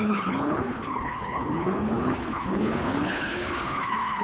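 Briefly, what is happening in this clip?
Ford Mustang doing donuts: the engine revs up and down in repeated waves while the rear tyres squeal without a break.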